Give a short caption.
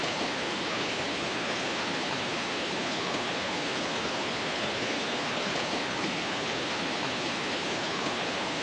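Steady rush of a woodland stream tumbling over small cascades and a waterfall.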